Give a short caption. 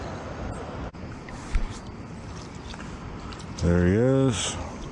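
Spinning reel cranked in stretches to bring in a hooked fish, its gears giving a steady whirring hum that stops and starts.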